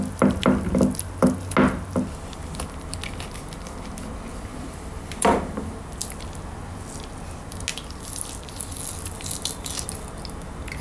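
A spoon working a creamy cheese mixture onto chicken in a ceramic baking dish gives a run of soft taps, and there is one sharper knock about five seconds in. Later comes faint, sticky squishing as raw chicken breasts are handled on a wooden cutting board.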